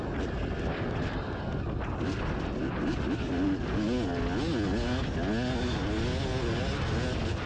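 Yamaha YZ250 two-stroke engine revving under way, its pitch climbing and dropping back several times as the throttle is worked, with wind rushing over the microphone.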